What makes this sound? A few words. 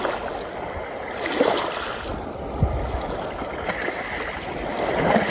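waves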